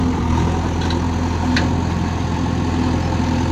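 JCB backhoe loader's diesel engine running steadily at a low, even pitch while the backhoe arm works the dig. A single faint click comes a little under one and a half seconds in.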